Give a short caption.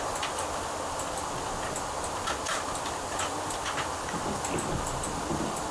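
Small irregular clicks and taps of an acrylic nail brush against a plastic nail tip on a practice finger as acrylic is pressed and smoothed on.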